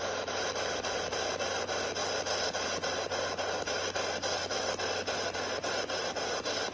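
SBox spirit box sweeping through radio frequencies: a steady hiss of static chopped by a regular click about five times a second as it jumps from one frequency to the next.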